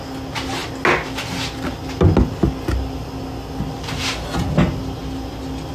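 A few separate sharp knocks and clunks of cookware being handled: a plastic olive oil bottle set down and a frying pan knocked and shifted on a gas stove's grate. The loudest come about half a second in and as a quick pair a little later, over a faint steady hum.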